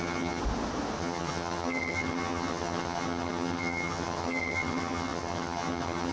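Steady hiss of falling water, with a few short high chirps about two seconds apart.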